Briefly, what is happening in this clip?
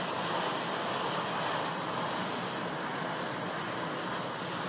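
Heavy surf breaking over a rock ledge and streaming off it in gale-force wind: a steady rush of churning water.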